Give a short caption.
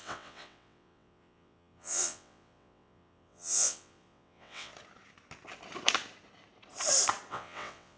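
Three short sniffing breaths spread through a quiet stretch, with a few light clicks and rustles from a paperback picture book being held up and moved around in the hands.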